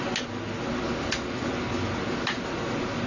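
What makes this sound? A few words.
toggle switch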